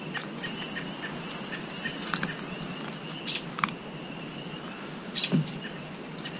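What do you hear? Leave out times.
Fillet knife cutting down the backbone of a white perch, with scattered small clicks and crunches at irregular intervals as the blade works through the bones. A faint steady high tone runs behind.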